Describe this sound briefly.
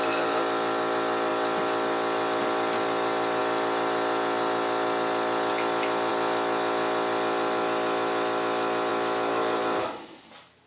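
A motor-driven tool or machine running loudly at a steady pitch.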